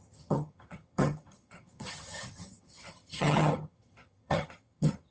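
Handling noises on a wooden cutting table: several short knocks and clatters as a pair of scissors and a plastic pattern ruler are moved and set down, with fabric rustling and scraping. The loudest is a longer scrape just past the middle.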